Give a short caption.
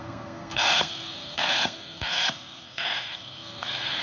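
Electric arc welding on thick stainless steel with an inverter welder set near 100 amps.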